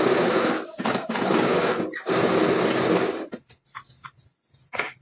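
Hydraulic press pump and ram working under load in three loud stretches of about a second each with short breaks between. Then a low steady hum and a few light metal clinks as steel blocks on the press are handled.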